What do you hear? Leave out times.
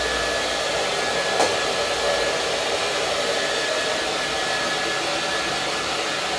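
Handheld hair dryer running steadily, a constant rush of air with a steady high whine.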